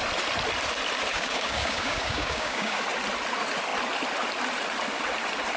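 Shallow, stony forest stream running over rocks, a steady rushing of water.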